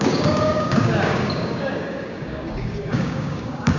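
Basketball bouncing on an indoor gym court, with indistinct shouts and chatter from players echoing in the large hall. The sound breaks off abruptly near the end.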